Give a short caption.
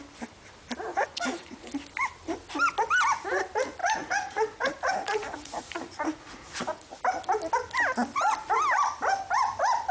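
Two-week-old hovawart puppies whimpering and squeaking: a rapid string of short, high cries that rise and fall in pitch.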